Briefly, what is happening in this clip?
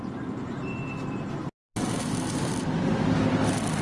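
Stick arc welding on steel: the electrode's arc crackling and spitting.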